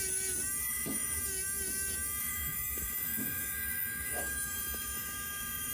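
Podiatry electric nail drill with a cone-shaped grinding bit, running and grinding down a thickened toenail during debridement. A steady high whine that dips slightly in pitch now and then.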